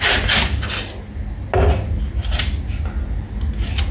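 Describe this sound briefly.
Plastic spatula scraping and sliding under zucchini fritters on baking paper in an air fryer's cooking pan, in a series of short strokes as the fritters are separated and flipped.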